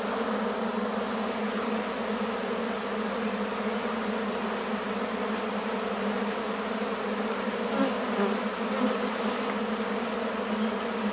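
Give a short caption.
A crowd of honey bees buzzing in a steady, continuous hum.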